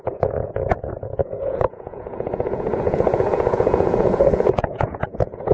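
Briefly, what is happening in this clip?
Muffled underwater noise picked up by a camera held below the surface: a steady low rushing with frequent sharp clicks and knocks.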